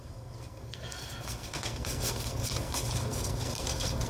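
Pokémon trading cards sliding and rubbing against each other in the hands as a pack's stack is thumbed through: a run of short papery scrapes and clicks starting about a second in.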